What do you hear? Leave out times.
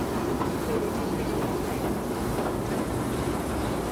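Small steam train running along the track, heard from an open passenger car behind the locomotive: a steady rumble with the clatter of wheels on the rails.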